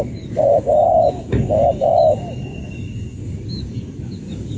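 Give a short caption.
Spotted doves cooing: a long run of short, low notes in quick pairs and threes.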